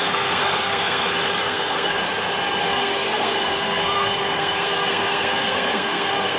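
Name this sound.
CNC router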